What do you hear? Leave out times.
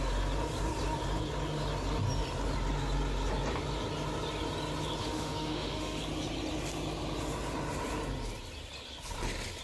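Diesel engine of a Hyundai 210 crawler excavator running steadily, with birds chirping in the background.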